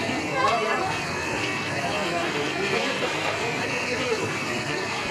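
A steady, loud rushing noise with people's voices over it, cutting off suddenly near the end.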